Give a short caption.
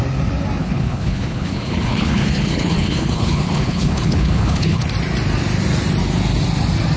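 Road vehicle noise: a steady low rumble from a vehicle travelling along a town road, with a few short clicks.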